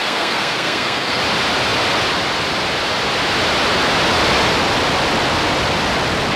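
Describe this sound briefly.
Falcon 9's nine Merlin 1D first-stage engines at full thrust during liftoff and climb: a loud, steady rushing noise.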